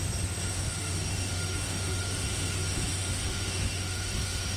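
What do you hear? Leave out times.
Jet engines of a Boeing 747-400 freighter taxiing in at low power: a steady high whine over a continuous rumble.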